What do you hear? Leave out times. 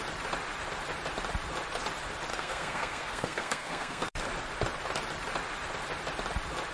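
Steady rain, a dense, even patter.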